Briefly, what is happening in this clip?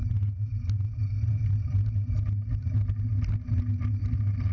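Drift trike rolling fast down a paved road: a steady low rumble from its hard plastic-sleeved rear wheels on the asphalt, mixed with wind buffeting the trike-mounted microphone.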